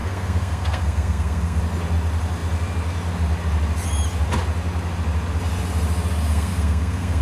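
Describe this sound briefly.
Diesel engines of excavators digging and loading sand, a steady low drone, with a few sharp knocks.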